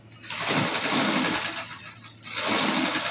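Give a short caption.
Thin plastic bag crinkling and rustling as a small kitten pushes and noses into it.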